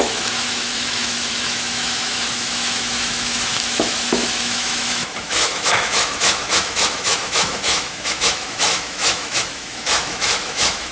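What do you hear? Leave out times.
Metal spoon stirring a thick sauce in a ceramic bowl, with many light irregular clicks and scrapes against the bowl. Later a steady hiss.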